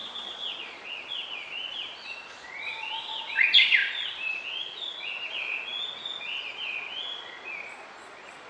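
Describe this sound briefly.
Wild songbirds singing in woodland, among them a Japanese bush warbler (uguisu): quick runs of short repeated chirping notes throughout.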